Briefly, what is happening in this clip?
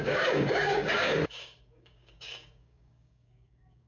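Hand hacksaw cutting a slot in a 6061 aluminum bearing plate: a few short scrapes.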